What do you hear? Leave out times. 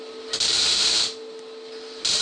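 Electric arc welding done in short stitch welds.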